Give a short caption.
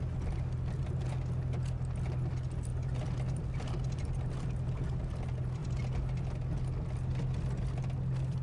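Cab interior of a Chevrolet S-10 Blazer driving on a dirt track: a steady low engine hum with frequent light rattles and jangles as the truck bumps along.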